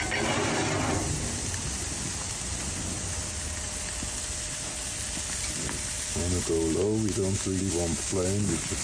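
Raw Kobe beef burger patties sizzling on a hot gas grill grate, a steady hiss that swells briefly within the first second.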